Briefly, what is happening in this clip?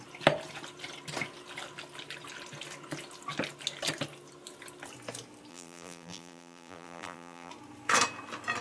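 A wooden spoon stirring a wet chili-pepper marinade in a glass mixing bowl, with irregular clinks, knocks and scrapes against the glass.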